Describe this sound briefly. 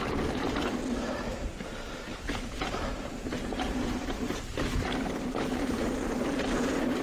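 Bicycle being ridden: a steady rolling rumble and hum, with a few louder knocks and jolts spread through it.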